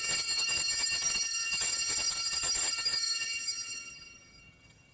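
Altar bells (Sanctus bells) shaken rapidly for about three and a half seconds, then left ringing until they fade. They signal the elevation of the chalice at the consecration.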